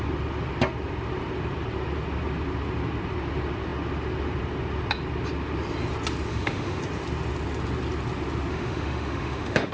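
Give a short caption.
A kitchen knife cutting cherry tomatoes on a wooden chopping board.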